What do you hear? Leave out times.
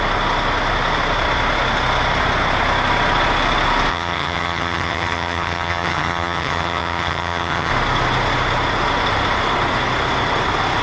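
DAF XF105 tractor unit's Paccar MX diesel engine idling steadily, a low even rumble with a steady high whine running alongside.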